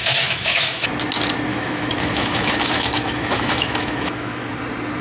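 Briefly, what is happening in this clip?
Dry penne pasta poured from a crinkly plastic bag into a pot.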